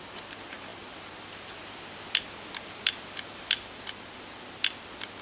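Long-reach gas lighter's piezo igniter clicked about a dozen times in quick, irregular succession, starting about two seconds in. The lighter is failing to light.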